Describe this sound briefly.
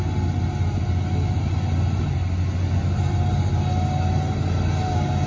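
XCMG LW500FV wheel loader's diesel engine running steadily under load as the loader pushes and scoops dirt, a continuous low drone.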